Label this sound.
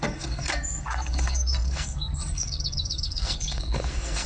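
bird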